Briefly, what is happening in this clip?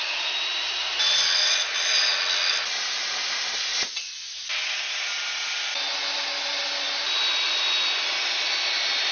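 Plasma cutter cutting steel clamped in a vise: a loud, steady hiss with a harsh edge. Its tone shifts abruptly several times.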